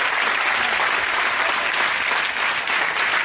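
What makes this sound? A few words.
applause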